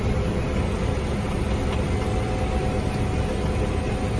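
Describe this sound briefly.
Steady drone of a John Deere 9670 combine heard from inside its cab while harvesting wheat: engine, header and threshing running together.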